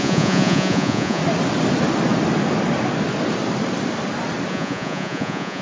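Ocean surf: a large wave breaking and its whitewater rushing up the beach, a steady rush that slowly fades.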